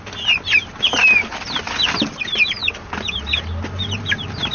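A brood of Jersey Giant chicks peeping: many quick, high chirps overlapping, each falling in pitch.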